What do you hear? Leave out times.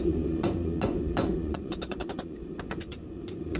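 Hand hammer peening a red-hot rivet on an anvil to join a pair of box jaw tongs.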